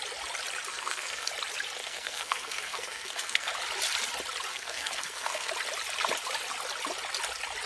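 Shallow rocky stream trickling steadily, with scattered small clicks and a brief louder swish about four seconds in.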